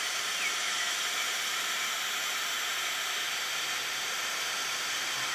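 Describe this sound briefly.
Jet-flame torch lighter burning with a steady hiss as its flame heats an oil-contaminated disc brake pad to cook the oil out of it.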